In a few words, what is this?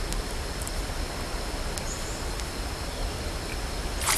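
fishing reel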